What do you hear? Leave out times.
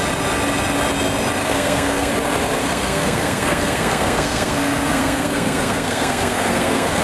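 Busy city street traffic: a city bus pulling away from its stop and cars passing, a steady, dense din of vehicles.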